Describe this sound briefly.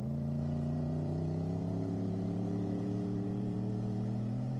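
Dodge Ram 1500 pickup's engine revving hard under load as it tows a dead car uphill.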